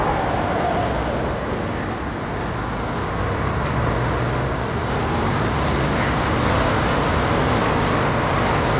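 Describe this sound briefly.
Car travelling on the road: a steady rumble of engine and road noise.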